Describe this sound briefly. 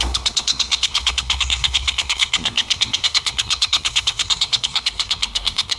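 Oriental dollarbird (tengkek buto) giving its chattering 'ngekek' call: a fast, steady run of rattling notes in long bouts, broken by four short pauses.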